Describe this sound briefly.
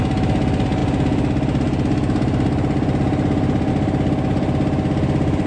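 Engine of a wooden fishing boat running steadily under way.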